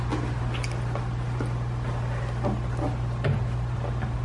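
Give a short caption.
Two-week-old Portuguese water dog puppies making faint, short squeaks and whimpers as they crawl about, with a few soft thumps, over a steady low hum.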